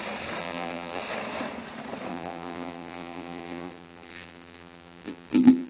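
Maple sap pouring from a metal sap bucket into a plastic pail, a splashing stream that tapers off over about four seconds as the bucket empties. Near the end, a few sharp metallic clanks as the empty metal bucket is hung back on the tree's tap.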